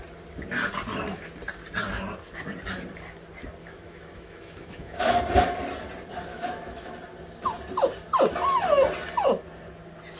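Eight-week-old white Siberian husky puppies play-fighting, with small growls and yips. There is a louder burst about halfway, and a run of high, wavering whines near the end.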